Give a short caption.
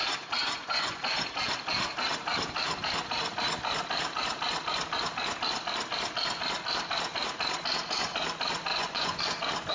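Bruneau 12 hp single-cylinder stationary engine catching right after hand-cranking and running with a fast, even metallic clatter.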